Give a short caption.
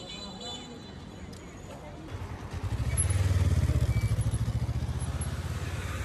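A motor vehicle's engine passing close by on a street.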